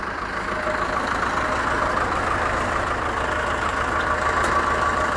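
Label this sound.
tractor engine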